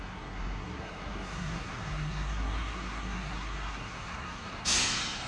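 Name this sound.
bus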